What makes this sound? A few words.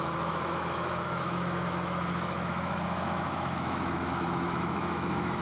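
truck engine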